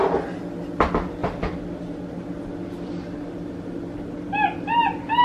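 A brief scuffle as the capuchin monkey handles its cup, then a few sharp knocks of the cup against the stone counter. Near the end the capuchin gives four short, squeaky chirps, each rising and falling in pitch.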